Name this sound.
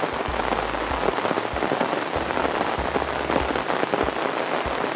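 rain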